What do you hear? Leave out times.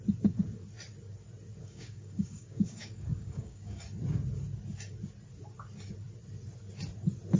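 Marker writing on a whiteboard.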